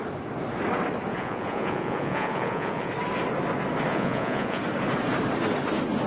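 Kawasaki T-4 jet trainers flying overhead in an aerobatic display: a steady jet-engine roar, with a faint whine that slowly falls in pitch as an aircraft passes.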